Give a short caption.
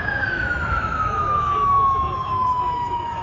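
An emergency vehicle's siren wailing.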